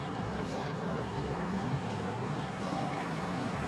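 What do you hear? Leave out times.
City street traffic with a tram and a car passing: a steady rumble with a faint steady whine over it.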